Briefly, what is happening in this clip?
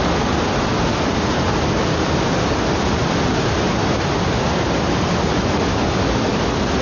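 Snowmelt-swollen mountain waterfall rushing over boulders in a steady whitewater cascade.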